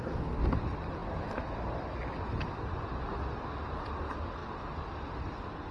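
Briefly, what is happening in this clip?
Wind buffeting the camera microphone as a steady low rumble.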